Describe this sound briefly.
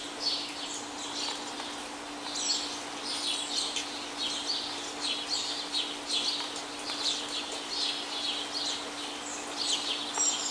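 Backyard birds chirping over and over, many short high calls, with a faint steady hum underneath.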